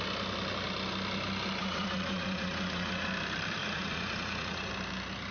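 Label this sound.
tractor engine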